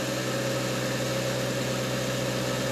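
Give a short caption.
Electric jitterbug sander bolted to a bucket sifter, switched on and running steadily, shaking coarse blasting media through the screen. It makes a loud, constant buzzing hum that starts abruptly.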